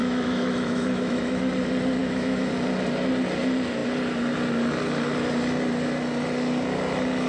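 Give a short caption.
2008 Ford Super Duty pickup's Power Stroke V8 turbodiesel at full throttle pulling a weight-transfer sled.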